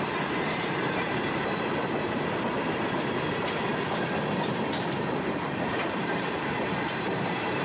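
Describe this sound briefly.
Freight train cars rolling past close by: steady rumble and clatter of steel wheels on the rails, with no change in loudness.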